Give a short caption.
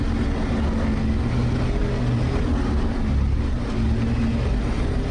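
All-terrain vehicle's engine running steadily under load while driving, a loud, constant drone.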